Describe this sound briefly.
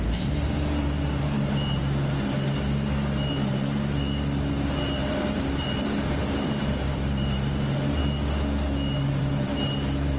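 Scissor-lift work platform running.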